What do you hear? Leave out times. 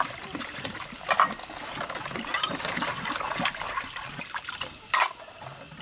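Dishes washed by hand in a plastic basin of water: water sloshing and splashing, with sharp clinks of bowls and plates knocking against each other several times.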